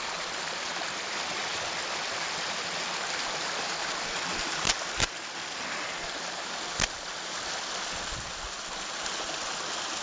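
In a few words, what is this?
stream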